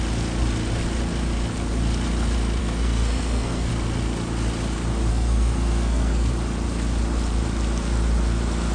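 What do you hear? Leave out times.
Jon boat's outboard motor running at a steady speed under way, over a low rumble of wind and water.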